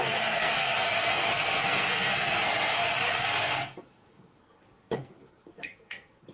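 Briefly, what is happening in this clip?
Small electric motor and plastic gearing of a Tyco US 1 Electric Trucking set whirring: two short bursts.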